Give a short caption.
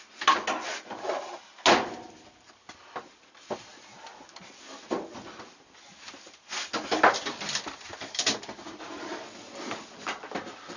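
A compact laundry appliance being pulled and shifted out of its tight recess: irregular thumps, knocks and scraping, with several sharp knocks.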